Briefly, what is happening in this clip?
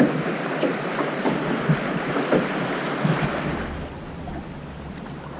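Fast river water rushing and splashing against a drift boat's metal hull as it drifts through a riffle, with many small slaps and ticks.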